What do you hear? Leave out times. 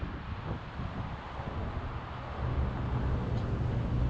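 Car driving through city traffic: steady engine and road rumble.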